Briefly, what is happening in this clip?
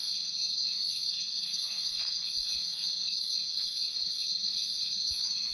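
A steady, high-pitched chorus of night insects trilling, with a faster pulsing layer above it. Faint rustles and a soft knock come from camping gear being handled.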